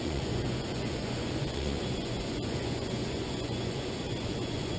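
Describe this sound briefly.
Steady rush of airflow past a glider's canopy and fuselage, heard inside the cockpit during unpowered flight.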